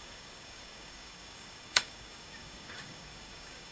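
Steady background hiss with a single sharp click about halfway through, and a fainter tick shortly after.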